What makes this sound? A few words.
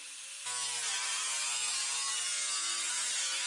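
angle grinder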